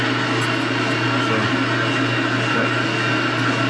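A machine's steady hum with a constant low drone, running without change.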